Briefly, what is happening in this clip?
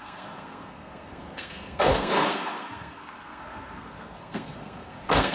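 Pistol shots firing aluminum-cased Federal ammunition, about eight in all at irregular spacing, some in quick pairs. Each shot is loud and echoes off the walls of an indoor range.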